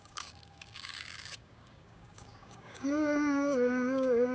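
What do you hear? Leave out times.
Crunching and chewing of a raw green mango.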